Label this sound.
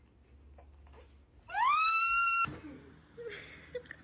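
cat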